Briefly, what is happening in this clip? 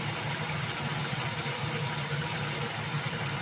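Curry of dhekі saag and masoor dal pakoras simmering in an iron kadai on a gas stove: a steady sizzling bubble.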